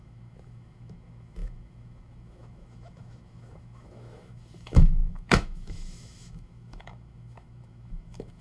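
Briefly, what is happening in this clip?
Hands working a black hard-shell Flawless Football card case, which will not open.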